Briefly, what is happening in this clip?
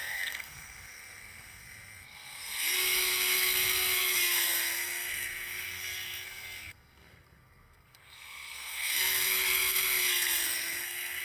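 High-pitched electric whine of an RC fan car's 3D-printed downforce fan and drive motor, the fan at half throttle. It swells and fades several times, its pitch gliding up and down as the car is throttled.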